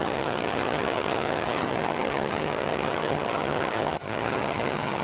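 Fast mountain river rapids on the Stanislaus River rushing steadily over rocks, a loud even water roar with a momentary break about three and a half seconds in.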